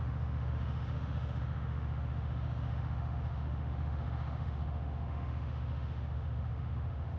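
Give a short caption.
TasRail TR-class diesel locomotives under heavy load, hauling a coal train up a grade.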